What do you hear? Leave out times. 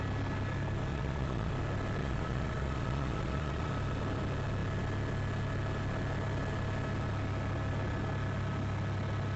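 Eurocopter AS350 B3 helicopter in flight, heard from inside the cabin: a loud, steady drone of the single turboshaft engine and rotors.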